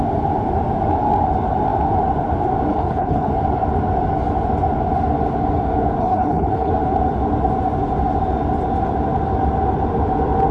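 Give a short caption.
Shinbundang Line subway train running at speed through a tunnel: a steady rumble with an even hum over it.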